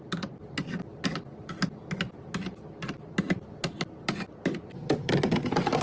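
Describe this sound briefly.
Brown eggs set one by one into a plastic egg tray, the shells clicking and tapping against the plastic in quick, irregular taps.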